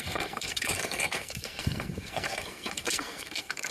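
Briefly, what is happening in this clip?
Hiking boots scuffing and trekking-pole tips clicking on granite rock during a steep climb, as irregular clicks, knocks and scrapes.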